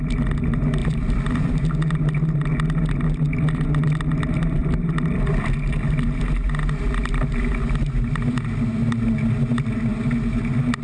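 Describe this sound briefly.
Loud, steady, muffled rumble of a mountain bike being ridden, picked up by a handlebar-mounted GoPro HERO2 in its waterproof housing: tyre and frame vibration carried through the handlebars.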